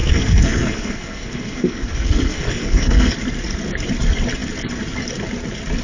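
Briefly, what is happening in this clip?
Outdoor night ambience through a security camera's microphone.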